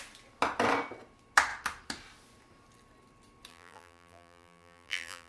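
Eggs cracked one at a time against small glass bowls: a series of sharp taps and clinks of shell and glass, loudest about one and a half seconds in.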